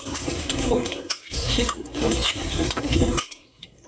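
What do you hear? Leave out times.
Metal spoon clinking and scraping on a ceramic plate, mixing sliced pork in a wet marinade.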